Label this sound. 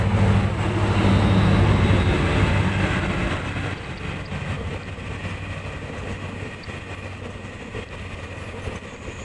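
train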